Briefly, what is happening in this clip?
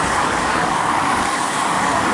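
A line of racing bicycles passing close by, making a steady rush of tyres on tarmac and whirring drivetrains.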